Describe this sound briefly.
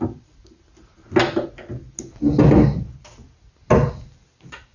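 A steel 2001–02 Chevy 2500HD hood on a Suburban being lowered, with a few lighter knocks and thuds.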